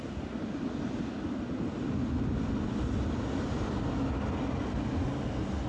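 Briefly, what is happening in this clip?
Boeing 777 twin GE90 turbofan engines running as the jet rolls along the runway, a high fan whine over a heavy rumble.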